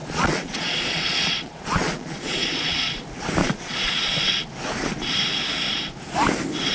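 Fly line being stripped in by hand through the rod guides in steady pulls: about five soft hissing draws, one every second and a half or so, with short rising squeaks between them, as a streamer is retrieved.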